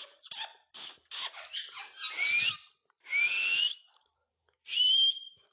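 Indian ringneck parakeet vocalising: a quick run of raspy, high-pitched chattering syllables for about two and a half seconds, then two shrill calls that glide upward in pitch.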